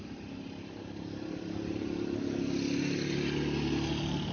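An engine running, getting louder over the first three seconds and then holding steady.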